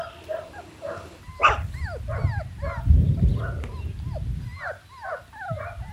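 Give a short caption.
German shorthaired pointer puppies woofing with many short, high, sliding calls in quick succession. A few low rumbles.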